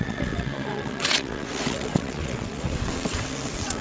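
Wind buffeting the microphone, with a single short hiss about a second in.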